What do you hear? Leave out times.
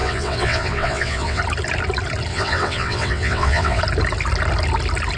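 Small, slow-moving creek trickling steadily over and between rocks.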